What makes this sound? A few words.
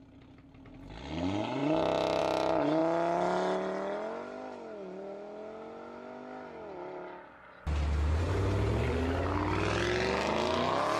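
car engine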